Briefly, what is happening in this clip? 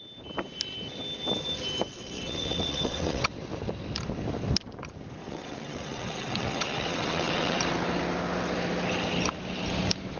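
Engines of old cars and a tractor driving slowly past one after another.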